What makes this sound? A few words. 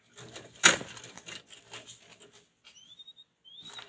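songbird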